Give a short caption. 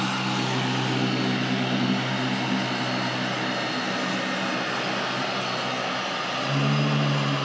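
Electric paint polisher (buffer) running steadily as it works over car paint during paint correction.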